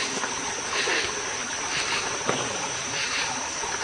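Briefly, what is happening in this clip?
Night insect chorus.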